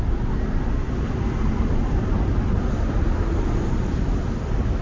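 Steady street traffic: cars running along a wide multi-lane avenue, a constant low rumble with no single event standing out.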